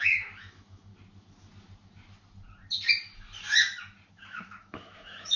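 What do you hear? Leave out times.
Pet cockatiels chirping in three short bouts.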